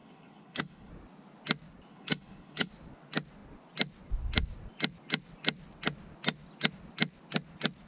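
Sped-up string of about seventeen air-rifle shots, sharp cracks coming two to three a second like a machine gun, from an FX Impact M3 PCP air rifle firing .177 JSB Knockout slugs.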